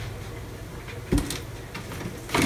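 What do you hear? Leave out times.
Dog searching a quiet room on leash.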